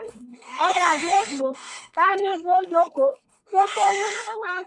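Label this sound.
baby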